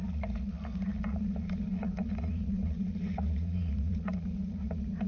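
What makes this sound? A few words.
boat motor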